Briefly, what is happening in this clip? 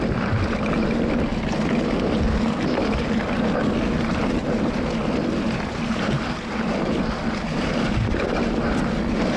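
KTM Ultra Fire 27.5 mountain bike's tyres rolling steadily over leaves, gravel and cobbles, with wind noise on the action-camera microphone. Short knocks and rattles from the bike come through here and there as it rides over bumps.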